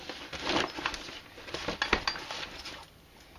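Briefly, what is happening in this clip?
Cordless power tools being packed into a soft fabric tool bag: the bag's fabric rustles and scrapes in irregular bursts, with occasional sharp knocks of the hard plastic tools.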